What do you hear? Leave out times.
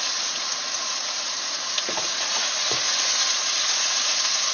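Food frying in hot oil, sizzling steadily, with a few faint clicks. The sizzle steps louder and softer a few times.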